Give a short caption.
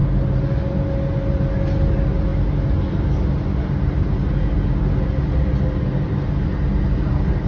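Alicante tram running along the line, heard from on board: a steady low rumble with a faint steady whine.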